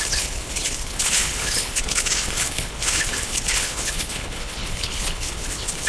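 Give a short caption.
Dry sand-cement lumps crushed and crumbled by hand, grit and powder pouring down onto a sandy floor: a steady gritty crunching hiss full of small crackles.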